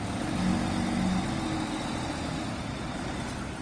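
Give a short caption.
Heavy lorries' diesel engines running as they pull slowly past.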